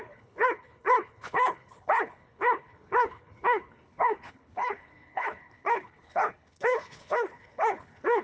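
A dog barking steadily and repeatedly, about two sharp barks a second, at a kite in the air.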